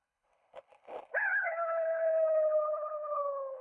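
A single long coyote howl starting about a second in: it wavers at first, then holds and slowly falls in pitch before fading.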